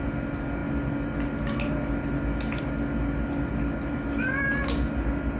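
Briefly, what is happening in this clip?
Domestic cat meowing.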